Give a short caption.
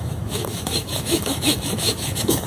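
Agawa Canyon Boreal 21 folding saw cutting through a fallen tree.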